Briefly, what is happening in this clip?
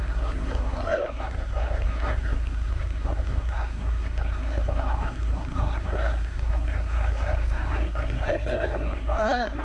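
Several men talking over one another in a heated argument, their voices overlapping, over a steady low rumble.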